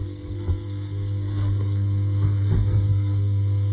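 Steady mains hum from a vintage bass amplifier left on with nothing playing through it, with a few faint knocks.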